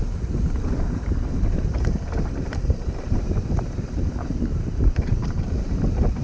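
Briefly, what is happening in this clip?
Wind buffeting the microphone as a mountain bike rolls down a dirt trail, with a steady rumble of tyres on the ground and many short clicks and rattles from the bike over the bumps.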